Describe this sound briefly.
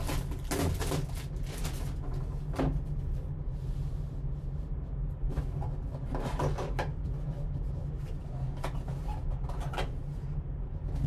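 Gloved hands handling and opening a cardboard trading-card box: scattered sharp clicks, taps and rustles of cardboard and packaging, over a steady low hum.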